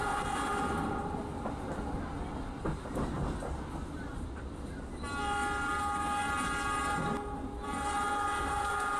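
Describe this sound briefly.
Diesel locomotive air horn sounding a series of long blasts.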